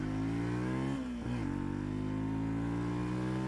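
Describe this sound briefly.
2022 Benelli TNT 125's air-cooled 125cc single-cylinder engine through its stock Euro5 exhaust, pulling up through the gears: the note rises and drops sharply at each shift.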